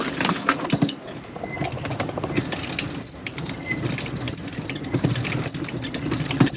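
Mobility scooter rolling down a dock ramp, its electric drive humming low over small rattling ticks, with a short, high, loud squeak about once a second from about three seconds in: the scooter's brake squeaking.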